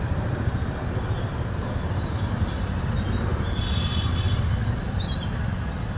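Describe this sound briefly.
A column of small commuter motorcycles and scooters riding past with engines running together in a dense low rumble, and short horn beeps sounding now and then.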